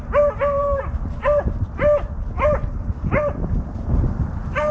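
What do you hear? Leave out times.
Beagle barking over and over: short, high barks, singly and in quick runs of two to four, a few of them drawn out a little longer.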